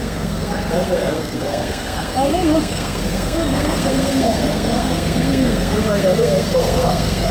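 People talking in low voices over a steady low hum.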